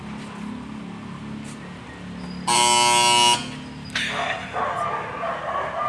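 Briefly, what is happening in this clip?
A dog barking in repeated bouts, mixed with people's voices.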